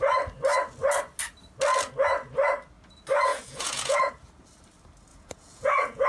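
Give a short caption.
Rough collie puppies, about six and a half weeks old, barking in high-pitched yaps that come in quick runs of three to five, with short pauses between the runs.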